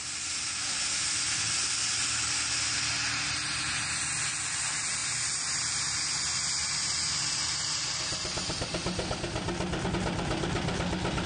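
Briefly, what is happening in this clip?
A.D. Baker 23-90 steam traction engine.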